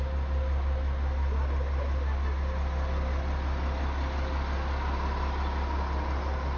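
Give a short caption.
KiHa 47 diesel railcar idling while standing at the platform: a steady low engine drone with a fainter, higher steady hum over it.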